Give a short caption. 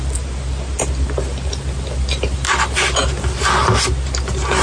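Close-miked eating sounds of soft vanilla ice cream.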